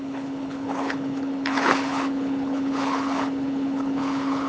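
Hands handling a stuffed crocheted acrylic-yarn toy while a tapestry needle is pushed through it, making four soft rustles with the second the loudest. A steady humming tone runs underneath.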